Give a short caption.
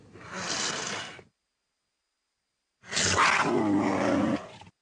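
Cougar vocalising.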